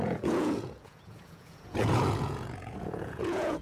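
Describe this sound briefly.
Lions snarling and growling in about five loud outbursts, one after another, with short lulls between.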